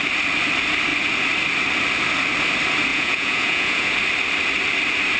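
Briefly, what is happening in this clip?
Steady wind rush over the outside-mounted camera of a sailplane under aerotow.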